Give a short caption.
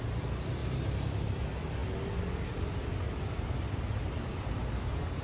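Steady city road traffic: cars and motorcycles driving past, with a constant low rumble.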